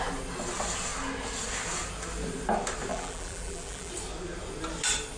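Hand kneading chapati-style dough of wheat and maida flour in a steel plate: soft rubbing and squishing of the dough against the metal, with three short sharp clicks in the second half.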